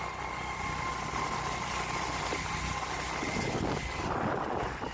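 Motorbike engine running steadily while being ridden along a wet road, with a thin steady whine over it. A brief louder burst of noise comes about four seconds in.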